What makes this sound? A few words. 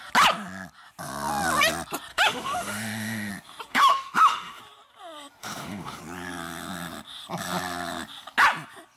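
dog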